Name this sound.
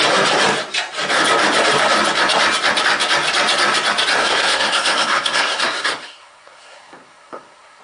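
handsaw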